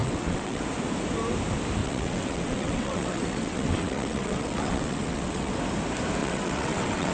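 Steady rushing of a swollen, fast-flowing river running high and muddy through a stone-walled channel after a flood.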